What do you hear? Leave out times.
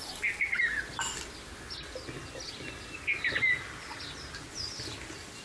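Small birds chirping and calling.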